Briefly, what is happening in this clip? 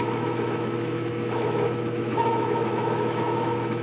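Atlas 618 bench lathe running steadily, its motor and belt drive humming, while a ball-turning attachment is swung by hand to cut the spinning workpiece.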